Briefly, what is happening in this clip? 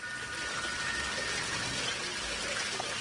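Steady splashing rush of falling water in a garden pond.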